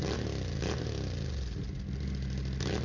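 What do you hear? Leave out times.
Can-Am Renegade XMR 1000R's V-twin engine running at idle through a freshly installed RJWC stainless dual exhaust.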